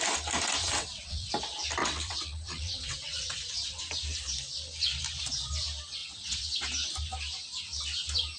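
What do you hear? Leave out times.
A metal T-handle socket wrench clicking and scraping on the bolts of a Yamaha Mio scooter's plastic floorboard panel as they are worked loose.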